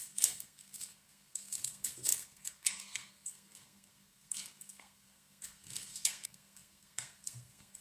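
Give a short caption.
Small tool and metal parts inside an old General Electric telephone case clicking, tapping and scraping in irregular light strokes.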